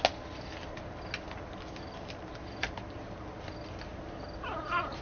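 Puppies eating from a shared plastic feeding dish: a few sharp clicks and clacks of food and teeth against the dish. A short squeaky whine comes about four and a half seconds in.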